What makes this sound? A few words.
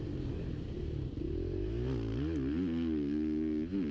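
motocross bike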